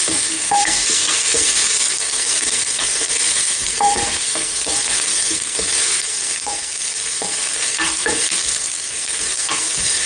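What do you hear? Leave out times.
Chopped onions sizzling in hot oil in a metal pan while being sautéed, with irregular scrapes and clicks of a stirring utensil against the pan.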